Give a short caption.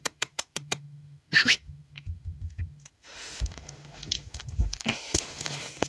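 Handling noise: rubbing and scraping.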